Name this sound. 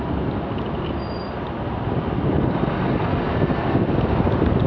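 motorcycle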